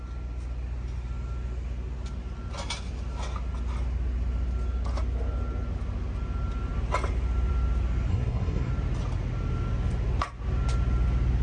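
A heavy truck idles with a steady low rumble. A few metal clanks come from the wheel-chock lock being set against the trailer tyre. A faint high beep repeats in short pulses in the background.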